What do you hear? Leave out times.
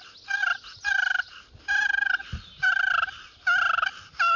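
A long run of loud turkey yelps.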